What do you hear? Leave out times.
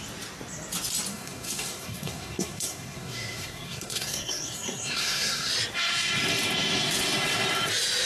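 Scattered knocks and clinks of metal cooking utensils at a wood-fired hearth.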